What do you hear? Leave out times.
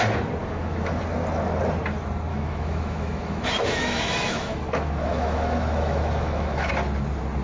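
Cat 538 forestry machine running steadily under a steady low engine hum while its TreeKing processor head strokes back and forth.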